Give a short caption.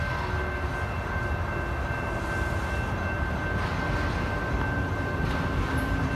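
Freight train's autorack cars rolling past a grade crossing: steady rumble and rattle of the wheels.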